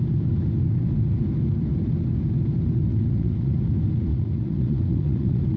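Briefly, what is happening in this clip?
Cabin noise of a Boeing 777-300ER climbing after takeoff, heard inside the cabin: its GE90-115B engines and the airflow make a loud, steady low rumble.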